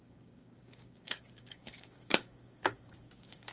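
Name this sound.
trading cards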